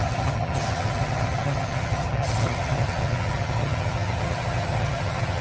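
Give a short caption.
Compressed air hissing steadily from an air hose nozzle worked over a finished wood carving, the hiss cutting out briefly now and then as the trigger is let go. A steady electric motor hum runs underneath.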